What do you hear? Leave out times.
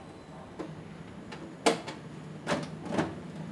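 The plastic front cover of a Panasonic instant water heater being pushed down onto the unit and snapped into place: a series of about seven irregular plastic clicks and knocks.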